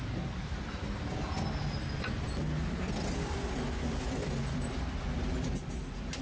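Steady low rumble of street traffic, with a few sharp knocks about two seconds in and again near the end.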